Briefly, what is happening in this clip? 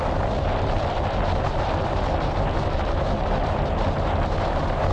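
Steady wind rush and low road rumble picked up by a camera lying on the hood of a moving car.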